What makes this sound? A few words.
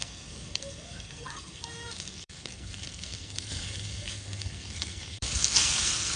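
sizzling meat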